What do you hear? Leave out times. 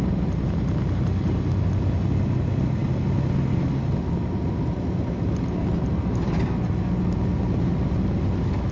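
Cummins ISL9 diesel engine of a 2010 NABI 416.15 (40-SFW) transit bus, heard from the rear of the bus as it drives under power.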